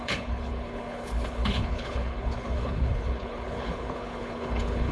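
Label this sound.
jeep engine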